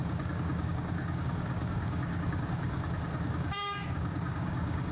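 A motorcycle horn sounds once, briefly, nearly four seconds in, over the steady rumble of a motorcycle engine idling.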